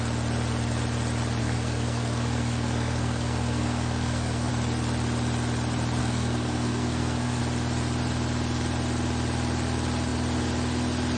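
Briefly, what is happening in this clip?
Zlín 42's piston aero engine idling steadily.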